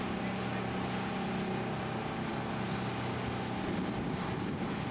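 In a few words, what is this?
boat engine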